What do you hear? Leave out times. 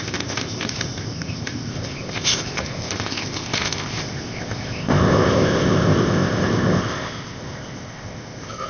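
Crinkling and ticking of an instant-coffee sachet being handled and shaken into a steel camping mug, over a steady high insect chirr.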